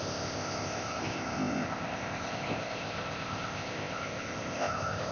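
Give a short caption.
Doosan hydraulic excavator's diesel engine running under load while it pulls a dead excavator, its travel alarm beeping on and off as it tracks.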